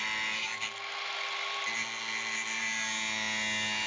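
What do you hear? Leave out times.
Cordless DeWalt angle grinder with a cutoff wheel running at high speed and cutting raised ribs out of a plastic hood, a steady whine with grinding noise.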